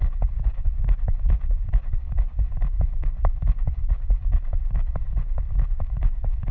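Cocker spaniel puppy running on a grass and gravel track, heard from a camera strapped to its harness: quick, regular thumps of its strides jolting the harness, over a low rumble of wind on the microphone.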